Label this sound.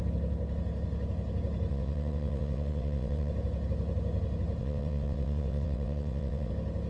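boat engine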